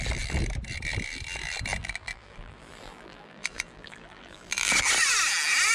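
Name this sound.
fishing reel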